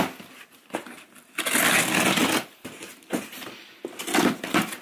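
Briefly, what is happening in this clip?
A cardboard shipping box being cut open and its flaps pulled back.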